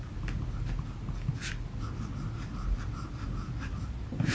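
Lamy fountain pen with a broad (B) nib writing on smooth paper: faint, light scratching strokes, then a quick run of short strokes as it draws a looping squiggle. A brief louder rush of noise comes near the end.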